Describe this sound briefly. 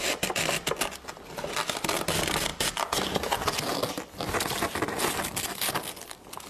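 Powdery freezer frost crunching and crackling as it is grabbed by hand and bitten and chewed: a dense, continuous run of crisp crunches.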